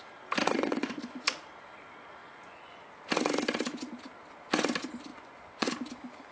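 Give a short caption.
Two-stroke OS Max FP40 model glow engine being hand-flicked to start.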